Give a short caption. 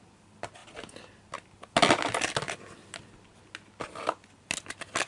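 A cardboard Mini GT box pried open with a thin metal tool.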